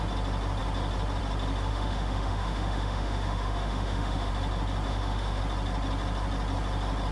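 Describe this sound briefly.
Diesel engine of a yellow earthmoving machine, heard close on board, running steadily at a constant speed with a deep hum.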